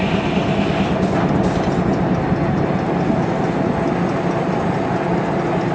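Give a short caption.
Advance-Rumely steam traction engine running under load, its exhaust chuffing in a steady, rapid beat as it belt-drives a sawmill. A higher whine rises and falls away several times over the engine's beat as the saw cuts.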